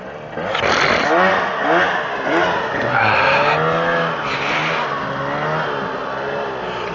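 Snowmobile engine revving in deep snow: it comes in suddenly and loudest about half a second in, then its pitch rises and falls over and over.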